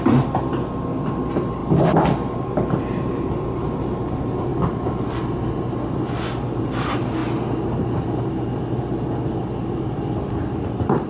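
Steady low hum with a few sharp knocks: one under half a second in, a louder cluster about two seconds in, and another near the end.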